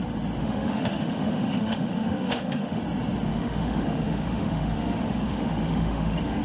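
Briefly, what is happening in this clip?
JCB 3DX backhoe loader's diesel engine running steadily under load while its rear arm digs soil and swings to dump it into a tractor trolley.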